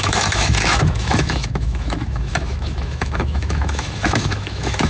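Sharp clicks and crackles of a clear plastic clamshell container being handled, thickest in the first second and again near the end, over a low steady hum.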